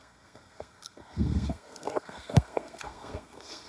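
Scattered knocks and handling noise from a phone being carried while walking, with a low rumble about one and a half seconds in and a sharp knock a second later.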